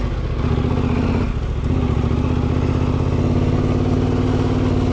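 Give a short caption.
Yamaha Ténéré 700's parallel-twin engine running as the bike is ridden along a rough dirt track.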